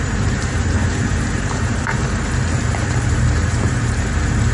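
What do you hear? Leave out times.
Soup boiling in a clay pot, a steady low bubbling, with a handful of sharp clinks of the ceramic lid and a ceramic spoon against the pot.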